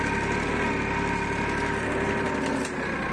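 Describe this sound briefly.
Erkunt Kısmet 55e B orchard tractor's diesel engine running steadily under load, pulling a nine-shank chisel plough through the soil.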